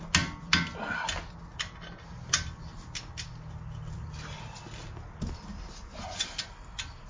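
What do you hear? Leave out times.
A hand wrench working the wheel hub's rear mounting bolts: sharp metallic ratchet clicks and tool clanks in scattered bursts, some in quick runs of several clicks.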